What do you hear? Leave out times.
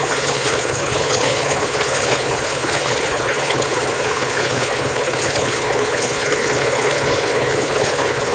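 Motorboat engine running at a steady drone over the hiss of water and air moving past the boat.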